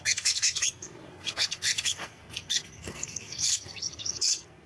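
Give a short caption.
Olive-backed sunbird (sogon) singing.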